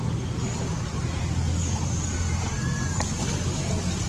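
Steady low hum of a running engine over outdoor background noise, with a faint short whistle-like chirp midway and a single sharp click near the end.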